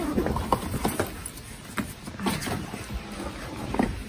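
Handling noise of a fabric DeWalt tool backpack being opened and rummaged through: irregular rustling with scattered knocks and clicks.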